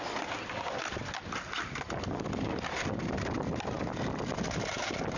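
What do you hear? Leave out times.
Skateboard wheels rolling over concrete ramps: a continuous low rumble, dotted with scattered clacks and knocks of boards.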